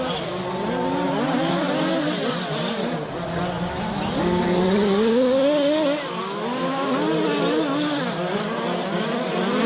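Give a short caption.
Several radio-controlled short course trucks racing, their motors repeatedly rising and falling in pitch as they accelerate out of corners and ease off into them.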